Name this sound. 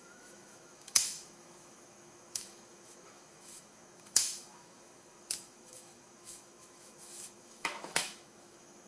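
lighter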